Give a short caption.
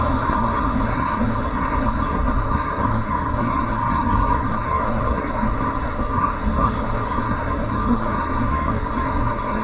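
1957 Morris Minor's 948cc four-cylinder engine idling steadily while the car stands still, heard from inside the cabin.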